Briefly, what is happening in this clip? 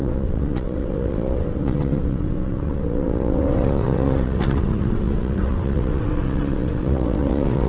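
Aston Martin Vantage's twin-turbo 4.0-litre V8 under way.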